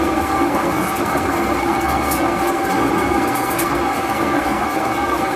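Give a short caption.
CNC lathe running steadily, its spindle turning the workpiece while the tool cuts the ball shape, a hum of several steady tones. Occasional faint ticks on top.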